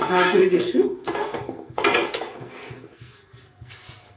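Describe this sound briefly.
A metal spatula scrapes and clinks against a frying pan and a steel plate as fried potato pieces are lifted out of hot oil, with some sizzling.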